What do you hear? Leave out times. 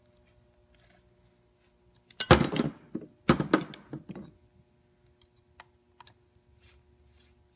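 Metal hand tools clinking and clattering while the compressor pump head is worked on: a few light clicks.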